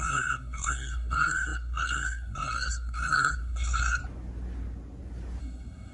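A small pet creature squeaking: a run of about eight short, high, pitched squeaks, each bending up and down, about two a second, stopping a little after three and a half seconds in.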